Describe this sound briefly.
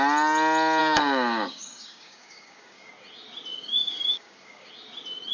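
A cow mooing.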